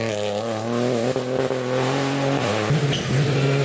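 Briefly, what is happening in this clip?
Rally cars passing at speed, one after another, their engines revving hard. Repeated rising climbs in pitch are cut short by quick gear changes and drop away as each car goes by.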